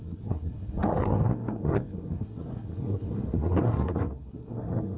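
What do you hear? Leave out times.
Strong gusty wind buffeting a smartphone's microphone.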